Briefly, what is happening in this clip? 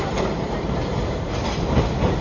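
Budd R32 subway train approaching and running through the station without stopping.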